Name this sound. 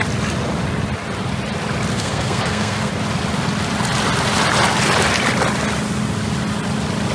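boat engine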